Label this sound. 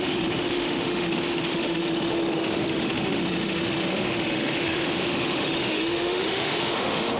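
ATV engine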